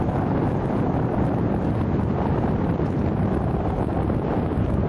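Wind buffeting the microphone of a camera on a moving electric bike: a steady, loud, low rush with no motor whine standing out above it.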